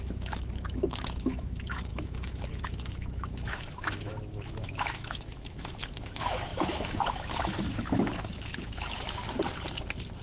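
Freshly caught wet mullet being handled and dropped into a mesh basket: irregular wet slaps and patters of fish on fish, with water trickling and dripping.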